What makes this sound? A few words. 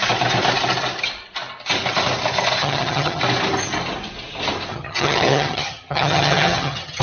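hoist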